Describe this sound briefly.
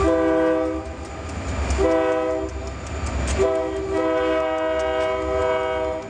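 Two Southern Pacific diesel-electric freight locomotives rumbling past at slow speed, slowing as they pull a string of freight cars through the station.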